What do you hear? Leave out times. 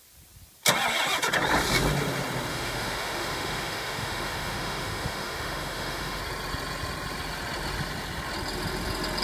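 John Deere 8330 tractor's six-cylinder diesel engine working under load as it pulls a disc harrow through dry soil.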